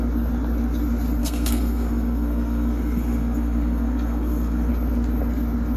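Steady low background hum, with a couple of faint sharp clicks about one and a half seconds in as small plastic arm pieces are pressed onto a vinyl figure.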